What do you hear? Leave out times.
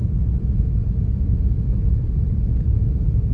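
Airbus A380 cabin noise in flight: a steady low rumble of the engines and the airflow, heard from inside the cabin at a window seat.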